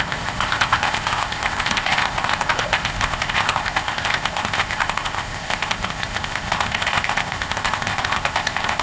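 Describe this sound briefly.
Fast, continuous typing on an ErgoDox EZ split mechanical keyboard.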